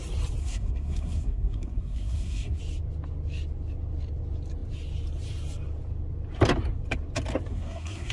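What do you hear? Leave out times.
Low steady rumble of a car's engine heard from inside the cabin.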